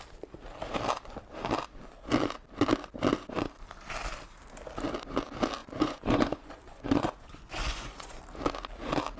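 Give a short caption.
Crunching bites into hard crushed ice, with chewing.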